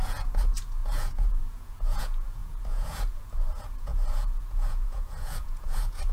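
Water-reactive felt-tip pen scratching across mixed-media sketch paper in a quick, irregular series of short strokes, with a low steady hum underneath.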